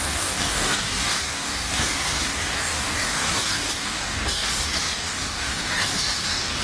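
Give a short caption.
Long freight train's wagons rolling past, wheels clacking steadily over the rail joints.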